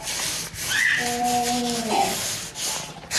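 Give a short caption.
A kitten scuffles with a plush slipper on a wooden floor, its claws and fur scratching and rubbing against the fabric.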